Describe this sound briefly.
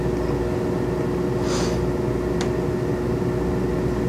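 Steady room hum: a low drone with a constant pitched tone running under it.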